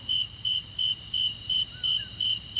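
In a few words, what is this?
cricket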